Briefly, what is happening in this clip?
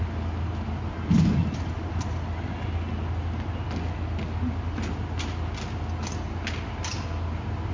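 Rifle drill handling: sharp slaps and clacks of hands striking rifle stocks and slings as the squad moves its rifles, scattered irregularly over a steady low hum.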